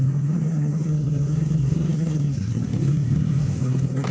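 Diesel truck engine idling steadily while the injector fuel lines are worked on to find a suspected faulty nozzle, the cause of white exhaust smoke when revved. A short knock comes near the end.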